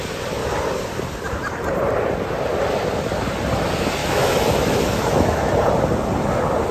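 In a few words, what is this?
jet aircraft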